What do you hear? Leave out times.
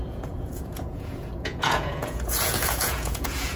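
Hands working a cardboard vinyl record mailer.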